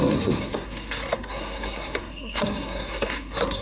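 Desk telephone being picked up and dialled: about half a dozen separate sharp clicks and clacks, spread unevenly over the few seconds.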